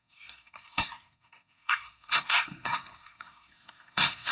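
Cardboard parts packaging being handled as model kit parts are taken out: a few soft scrapes and taps, then a denser stretch of louder rustling in the last second.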